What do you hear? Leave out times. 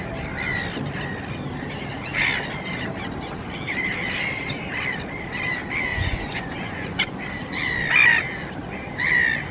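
A mixed waterbird flock of Chilean flamingos and gulls calling.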